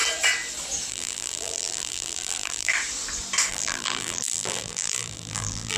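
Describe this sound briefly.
Fenugreek seeds crackling and popping in hot oil, heard as scattered sharp clicks and spits, with light knocks of a spoon on the pan.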